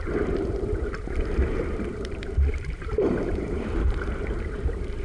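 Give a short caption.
Muffled underwater sound through a waterproof camera housing.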